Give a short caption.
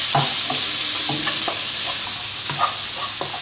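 Diced onion, carrot and beans sizzling in oil in a non-stick frying pan, stirred with a wooden spatula that scrapes and taps against the pan at irregular moments.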